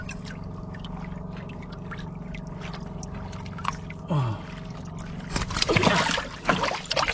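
A live grouper dropped into the water-filled hold of a small wooden boat, splashing loudly about five and a half seconds in, over a steady low hum.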